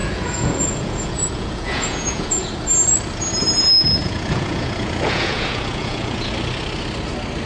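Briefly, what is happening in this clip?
City street traffic ambience with a motor vehicle passing.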